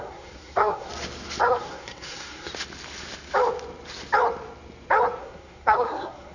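Coonhound barking treed: a steady run of short, falling barks about one a second, with a brief pause before the middle, as the dog bays up a tree where a raccoon is thought to be.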